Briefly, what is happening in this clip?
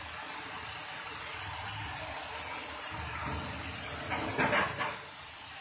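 Steady hissing crackle of arc welding on steel plate.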